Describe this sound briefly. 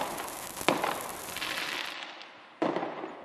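Firecracker with a lit fuse hissing and sputtering, broken by a series of sharp cracks and bangs as it goes off.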